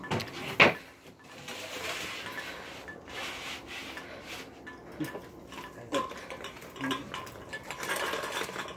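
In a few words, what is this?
metal clinking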